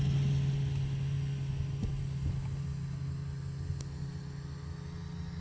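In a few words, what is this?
snowmobile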